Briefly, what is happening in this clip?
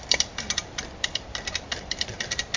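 Hand-operated lever winch ratcheting with quick irregular clicks as it tensions the cable on a hung larch tree.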